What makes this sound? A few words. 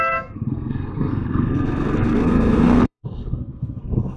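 vehicle horn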